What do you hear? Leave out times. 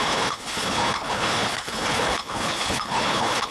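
Hand hammer striking red-hot iron rod on a stone anvil, forging nails.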